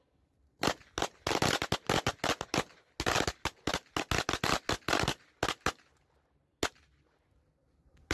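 A bundle of Korsar firecrackers going off. One bang comes first, then a rapid string of bangs lasts about five seconds with a brief gap in the middle, and two last single bangs come near the end.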